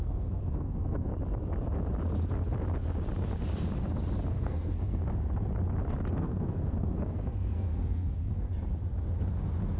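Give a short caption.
Wind buffeting the microphone over a steady low rumble of a Vekoma Boomerang roller coaster train's wheels running along the steel track at speed.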